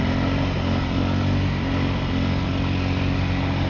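ATV engine running at a steady, even pitch.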